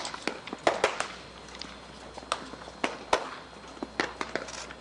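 Baseballs smacking into leather gloves as several players play catch: a dozen or so sharp pops at irregular intervals, some louder than others.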